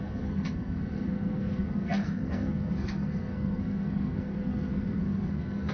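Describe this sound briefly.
Steady low cabin drone of a parked Boeing 737-700 airliner, with a few faint steady whining tones above it and a few small clicks.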